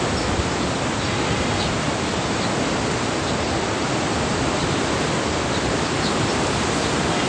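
Steady rush of a strong river current flowing through a dam.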